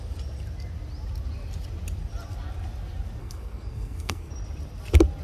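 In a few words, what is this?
ambient noise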